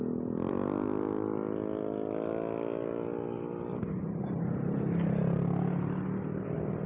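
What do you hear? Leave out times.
Dense traffic of idling and pulling-away motor scooters and motorcycles, many small engines running at once.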